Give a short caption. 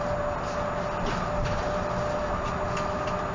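Cabin noise of a 2018 Nova Bus LFS diesel city bus under way: steady engine and road noise with a high drivetrain whine. Scattered rattles and knocks.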